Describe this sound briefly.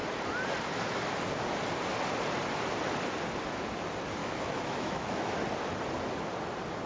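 Ocean surf breaking and washing up onto a sandy beach, a steady rush of water, with wind blowing across the microphone.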